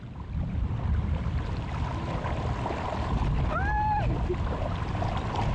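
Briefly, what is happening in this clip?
Water rushing and a rider sliding down a water slide, heard close from a camera worn by the rider, growing louder as she picks up speed.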